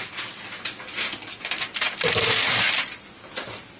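Aluminium foil crinkling and scattered clicks as a hot, foil-covered cake tin is handled, with a louder knock and rustle about two seconds in as the tin is set down on a wire rack.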